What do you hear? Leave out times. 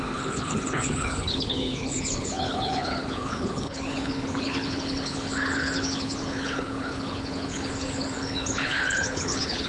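Small birds chirping and singing on and off, over a faint steady hum, with a couple of light taps.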